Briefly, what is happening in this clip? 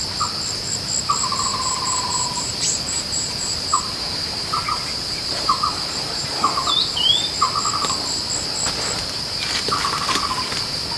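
Forest insects droning in a steady high trill.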